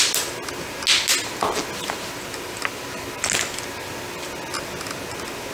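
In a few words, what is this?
handling noise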